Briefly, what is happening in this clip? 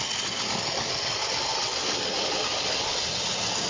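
Mainline J72 OO gauge model locomotive running round the layout with its coaches. Its small electric motor, freshly fettled gears and new axles make a steady high whirring hiss, with the wheels rattling on the track.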